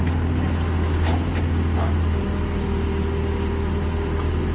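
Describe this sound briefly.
Caterpillar 308D CR mini excavator's diesel engine running steadily as it digs soil, with a few sharp knocks.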